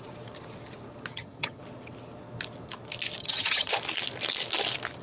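Foil wrapper of a hockey trading-card pack being torn open and crinkled, a run of crackling from a little before three seconds in to about five. Before that, faint ticks of cards being handled.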